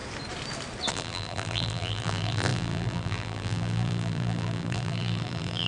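Long-tailed macaque biting and chewing kernels off a corn cob: scattered sharp clicks and crunches. Short high-pitched calls that step down in pitch come through several times, and a low steady hum sets in about one and a half seconds in.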